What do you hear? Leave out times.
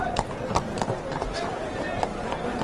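Background ambience: a steady hiss with many scattered light clicks and knocks, and a few faint animal calls.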